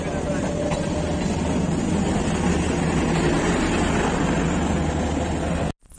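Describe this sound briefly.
Passenger train coaches rolling past along a station platform: a steady rumble that grows louder, with clicks of the wheels over rail joints.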